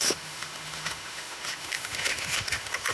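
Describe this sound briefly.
Clear plastic blister packaging of a toy car being pried apart and handled.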